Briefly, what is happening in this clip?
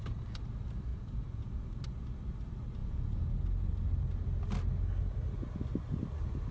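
Cabin noise of a Toyota sedan being driven.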